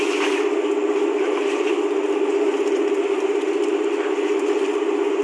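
Engine of a purse seine fishing boat running, a steady drone.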